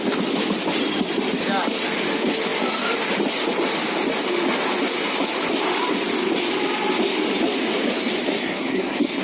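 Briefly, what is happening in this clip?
Amaravati Express passenger train running at speed, heard from on board: a steady rumble of wheels on rail, dotted with frequent clicks and knocks from the track.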